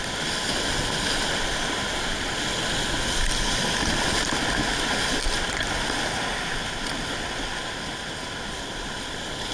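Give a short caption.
Whitewater rapids rushing around a kayak, heard close from the boat itself, with sudden sharp splashes of water hitting the boat and camera several times.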